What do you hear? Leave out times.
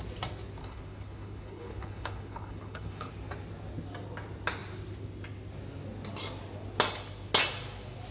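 Metal ladle clinking and scraping against a metal karahi wok as cooked mutton karahi is stirred and served out, in scattered sharp clinks.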